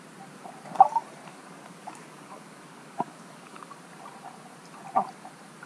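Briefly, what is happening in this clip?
Underwater sound picked up by a submerged camera.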